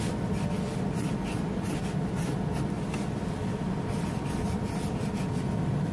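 Pencil sketching on sketchbook paper: faint, short scratching strokes, one after another.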